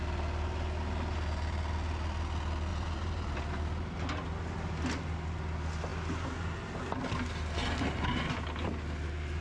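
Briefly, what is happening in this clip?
Kubota compact excavator's diesel engine running steadily as it digs.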